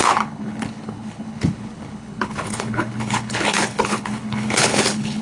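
Plastic shrink wrap on a CD digipack being slit with a knife and peeled off, crinkling in irregular bursts, with a few sharp clicks and taps. A sharp tap comes near the end as a digipack is set down on the wooden table.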